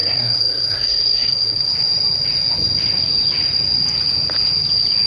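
An insect's steady, unbroken high-pitched trill, holding one pitch throughout.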